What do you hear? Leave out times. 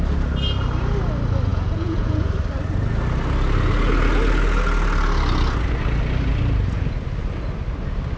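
Two-stroke motorcycle engine running under way while riding, its note rising and falling with the throttle, over wind noise on the microphone.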